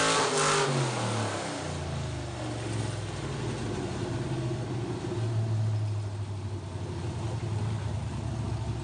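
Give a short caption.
Chevrolet 5.3 LS V8 with a stage 1 cam on an engine dyno cart, running loud: it idles with a few blips.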